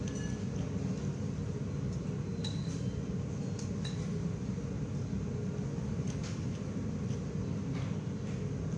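Metal spoon and fork clinking and scraping against a plate during a meal: scattered light clinks, a few with a short high ring, over a steady low background hum.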